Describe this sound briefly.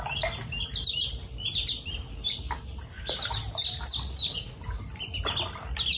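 Ducklings peeping.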